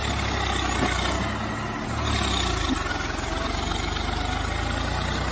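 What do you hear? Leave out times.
Swaraj 744 4WD tractor's three-cylinder diesel engine running steadily under load while the tractor is stuck in deep mud.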